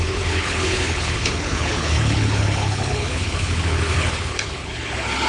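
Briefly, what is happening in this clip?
An engine running nearby.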